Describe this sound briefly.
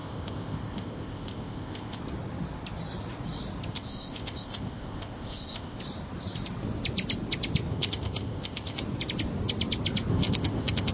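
Hummingbird chipping.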